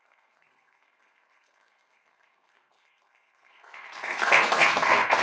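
Audience applauding at the end of a lecture, breaking out about three and a half seconds in after near silence and quickly swelling to full, steady applause.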